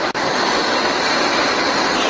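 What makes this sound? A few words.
blowtorch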